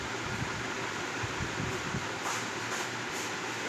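Steady background hiss and low hum, with a few faint ticks about two and a half to three and a half seconds in.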